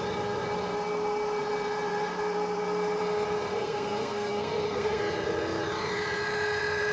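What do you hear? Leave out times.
HBS 1300 block surfacing machine running, its cutter head taking a pass across the deck of a 305 stock engine block as the table feeds the block beneath it: a steady mechanical whine with a constant tone and machining hiss.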